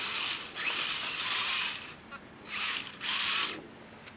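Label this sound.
RC truck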